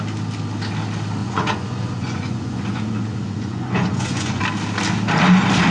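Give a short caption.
Hitachi EX200 excavator's diesel engine running steadily as its bucket tears into a wood-frame house.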